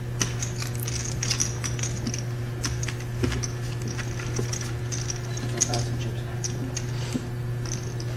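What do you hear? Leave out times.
Poker chips clicking against each other in scattered short clicks as they are gathered and stacked, over a steady low hum.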